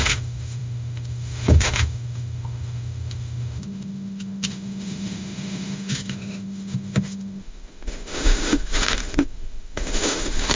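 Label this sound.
kinetic sand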